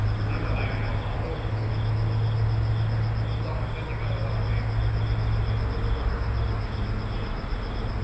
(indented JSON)
{
  "title": "268台灣宜蘭縣五結鄉二結村 - in front of the station",
  "date": "2014-07-25 18:18:00",
  "description": "In front of the Station, Small village, Birds, Traffic Sound, Trains traveling through\nSony PCM D50+ Soundman OKM II",
  "latitude": "24.71",
  "longitude": "121.77",
  "altitude": "9",
  "timezone": "Asia/Taipei"
}